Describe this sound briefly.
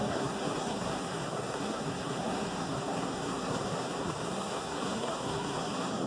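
Helicopter hovering, its rotor and engine running steadily, over the continuous rush of a flash flood tearing through a rocky canyon.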